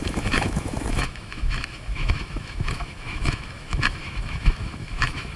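Footsteps of a person walking on a pavement, with wind rumbling on the microphone. The background hiss drops away abruptly about a second in.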